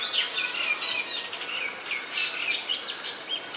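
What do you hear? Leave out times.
Several small birds chirping, with many short, quick calls overlapping and repeating throughout.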